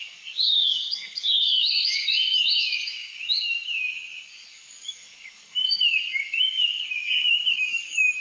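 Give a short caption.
Birds chirping and singing in a dense, continuous chorus of overlapping quick, high calls, with a faint steady high insect drone beneath them.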